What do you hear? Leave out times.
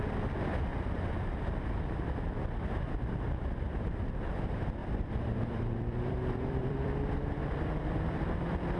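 2011 Lotus Elise's four-cylinder engine pulling hard up through the revs several times while lapping a race track, under heavy, steady wind and road noise.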